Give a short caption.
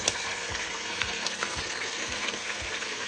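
Beef shank pieces frying in oil in a pot: a steady sizzle with small crackles and pops, the meat being browned until crusty.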